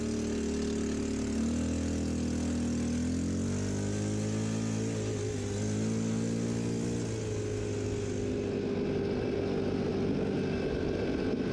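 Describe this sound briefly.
Linhai 300cc 2x4 ATV engine running while riding, its pitch rising and falling several times as the throttle is opened and eased off.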